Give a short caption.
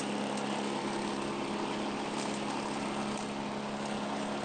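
Earthwise 24-volt electric lawnmower's motor and blade running steadily with a humming whine while cutting grass, powered from an 18-volt mains transformer instead of its battery.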